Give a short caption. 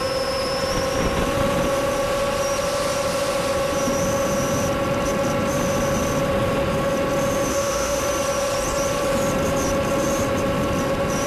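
ZMR250 racing quadcopter's four brushless motors whining at a nearly steady pitch, heard from the quad's own onboard camera, with wind buffeting the microphone.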